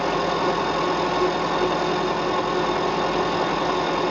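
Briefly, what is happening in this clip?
Milling machine running.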